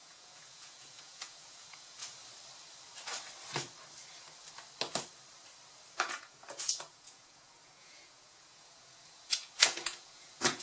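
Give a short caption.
Laptop power adapter and its cable being handled: irregular clicks, taps and brief rustles as the cord is unwound and the plug is moved about.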